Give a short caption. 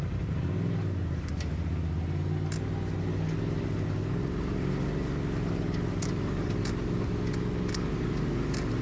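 Polaris RZR Turbo S side-by-side's turbocharged twin-cylinder engine running at trail speed, heard from the cab, its pitch rising and falling with the throttle.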